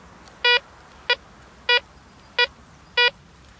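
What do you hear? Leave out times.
Pirate Treasure Hunter 2 Pro metal detector in single-tone mode giving short, unbroken beeps as its search coil is swept over a 10 cent coin buried among rusty iron nails.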